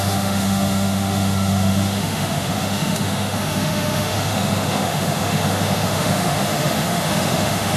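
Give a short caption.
Kubota rice combine harvester's diesel engine running steadily under load as the machine cuts and threshes rice, a constant drone.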